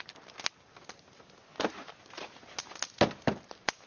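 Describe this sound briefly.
Wood campfire crackling with scattered sharp pops and snaps, mixed with a few heavier rustles and knocks from a person moving in snow and handling gear.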